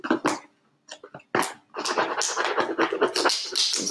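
Very sticky transfer tape being peeled up off a vinyl decal, a dense crackling rip over the last two seconds. It is preceded by a few light clicks and a sharp tap from handling the plastic container.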